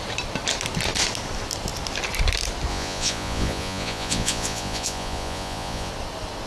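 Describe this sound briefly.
Light clicks and knocks of a glass vodka bottle and a spirit dispenser being handled while the dispenser is fitted onto the bottle's neck.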